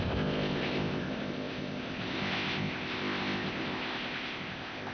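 Volcanic eruption: a loud, steady rushing noise with a deep rumble underneath that drops away about a second in.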